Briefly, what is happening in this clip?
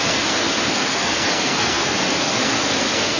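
Waterfall heard up close: a steady, dense rush of falling water.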